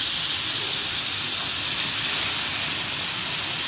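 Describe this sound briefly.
Battered mushrooms deep-frying in a pan of hot oil, with a steady sizzle.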